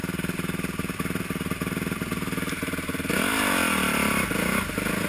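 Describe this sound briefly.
Yamaha YZ250F dirt bike's four-stroke single-cylinder engine running under a rider on a trail, the throttle opened and closed so the pitch rises and falls.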